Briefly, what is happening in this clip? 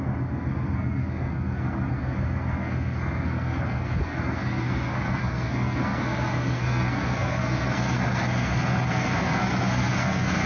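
Steady low hum of boat engines, with an Albin 28 motor cruiser running at speed growing louder as it approaches.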